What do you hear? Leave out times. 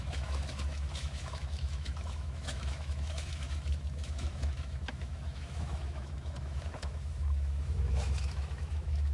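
Jeep driving slowly down a snowy, muddy trail, heard from inside the cab: a steady low engine and drivetrain rumble, with tyres working through snow and mud and scattered knocks and rattles as the Jeep rolls over the rough ground.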